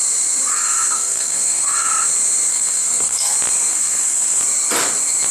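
A crow cawing twice, about a second apart, over a steady high-pitched drone of insects; a single sharp knock near the end.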